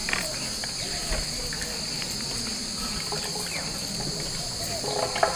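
Insects chirring in a steady, high-pitched chorus, with a few faint light clicks.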